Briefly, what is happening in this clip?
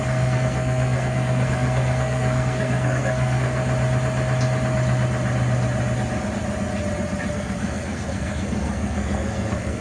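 Primus P6 commercial front-loading washing machine running a 95 °C whites boil wash.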